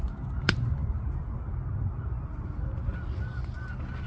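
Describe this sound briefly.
Distant birds giving a string of short, repeated honking calls over a steady low rumble.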